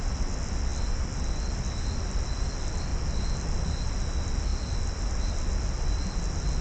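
A steady chorus of night insects trilling high, with a faint pulsing in the trill, over a low steady rumble of background noise.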